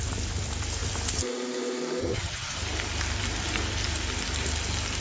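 Hot oil sizzling steadily around breadcrumb-coated prawns deep-frying in a pan, with faint crackles.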